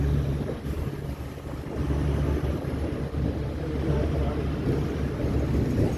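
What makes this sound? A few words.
vehicle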